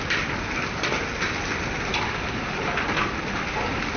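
A hailstorm falling: a steady hiss of rain and hail on the ground and roofs, with a few sharp ticks of individual hailstones striking.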